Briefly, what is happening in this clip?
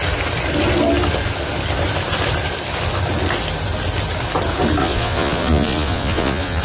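Thick milk pudding sizzling and bubbling in a metal tray over a gas flame, with scattered clicks and scrapes from a utensil in the tray. Its underside is caramelizing to form the burnt base of kazandibi.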